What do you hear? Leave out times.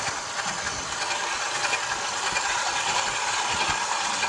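KitchenAid stand mixer running its metal grinder attachment with the coarse blade, mincing partly frozen beef pushed in through the hopper. The motor runs steadily.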